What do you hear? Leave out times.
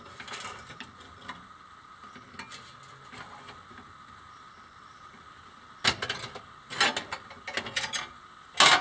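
Sheet metal being worked by hand.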